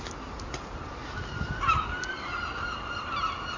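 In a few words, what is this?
bird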